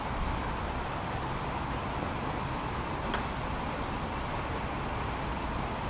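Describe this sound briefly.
A tram running along its line, heard from on board as a steady rumble and hiss.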